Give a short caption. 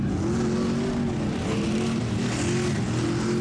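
Jeep's engine revving hard again and again, its pitch rising and falling as the wheels spin in deep mud, flinging mud.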